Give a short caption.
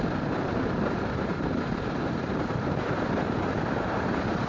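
Steady wind rush and motorcycle running noise on a handlebar-mounted camera's microphone while riding along at an even speed.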